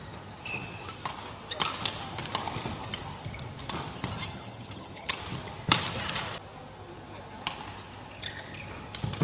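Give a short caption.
Badminton rallies: sharp cracks of rackets striking the shuttlecock at irregular intervals.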